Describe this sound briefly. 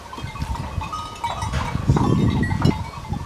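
A flock of sheep bleating.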